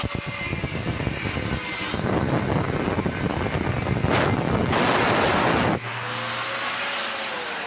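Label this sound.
angle grinder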